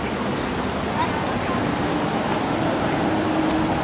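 Steady rushing noise of rain and flowing floodwater.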